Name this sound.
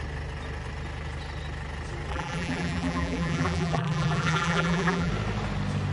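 vehicle engine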